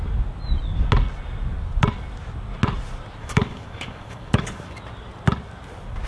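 Basketball being dribbled on an outdoor hard court: about nine sharp bounces, roughly one a second, coming quicker near the end.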